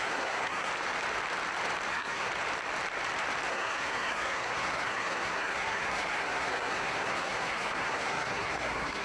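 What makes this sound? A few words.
applause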